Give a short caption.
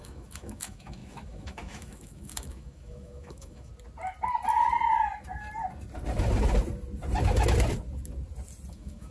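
Pigeons calling a few times, short cooing calls, over soft clicks and rubbing from fingers picking at an eggshell.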